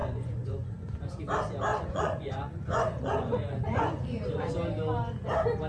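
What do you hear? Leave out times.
A group of people talking among themselves, the words unclear, in several short stretches.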